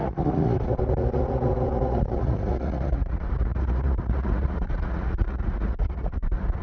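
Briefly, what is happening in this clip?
Porsche Boxster engine through a tuned exhaust: a low steady rumble.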